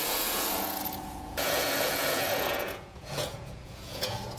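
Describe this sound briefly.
Power ratchet whirring as it backs out the 10 mm bolts of a sheet-metal heat shield.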